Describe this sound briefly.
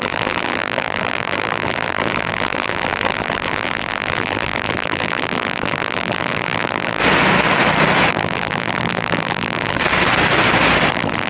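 Steady rain falling, an even patter with a few sharper drops now and then.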